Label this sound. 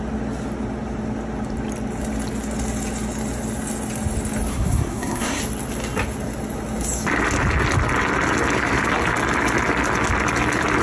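boiling broth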